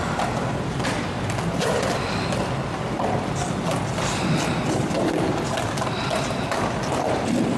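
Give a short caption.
Quad roller skates rolling over a wooden rink floor, with frequent irregular clicks and knocks as the wheels and boots strike and turn on the boards.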